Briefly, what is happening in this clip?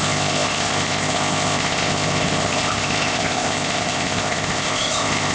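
Power tiller's single-cylinder diesel engine running steadily with an even, rapid beat.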